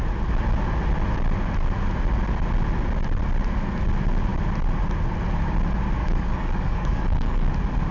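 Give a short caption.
Mercedes-Benz 190D 2.5's five-cylinder OM602 diesel running at cruising speed with tyre and road noise, heard from inside the cabin. The noise is louder and fuller while the car is in the tunnel.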